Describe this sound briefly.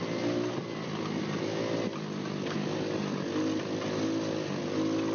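Twister buggy's small petrol engine running steadily under way.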